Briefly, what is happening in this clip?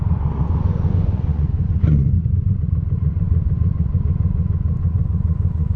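Honda Shadow cruiser's V-twin engine running steadily on the road, with a heavy low rumble throughout.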